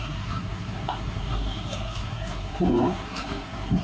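Mostly a quiet room with a faint steady hum while a man drinks from a glass; about three seconds in there is a short, soft voiced murmur, a man's 'mm' over the drink.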